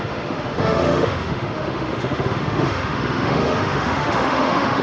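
Honda Forza 300 scooter's single-cylinder engine running under way, with wind and road noise, getting louder about a second in.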